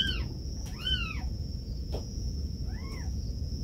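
A cat meowing faintly three times, each a short meow that rises and falls in pitch, the last one lower and softer, over a steady faint high-pitched whine.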